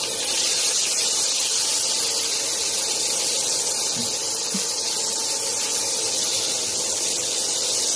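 Butter sizzling as it melts in a hot stainless steel pan, a steady hiss.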